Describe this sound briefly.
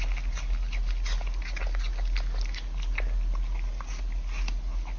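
Husky puppy biting and gnawing at a whole apple.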